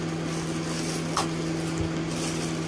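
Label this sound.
wrapping paper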